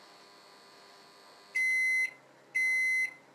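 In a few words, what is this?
microwave oven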